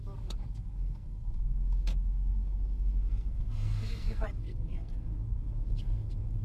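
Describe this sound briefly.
Cabin noise of a Toyota car being driven.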